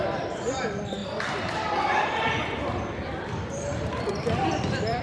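A basketball bouncing on a hardwood gym floor during a game, with spectators talking.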